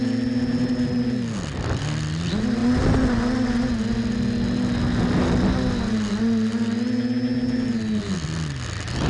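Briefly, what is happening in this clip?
Quadcopter motors and propellers running with a steady high whine, heard from the camera mounted on the craft.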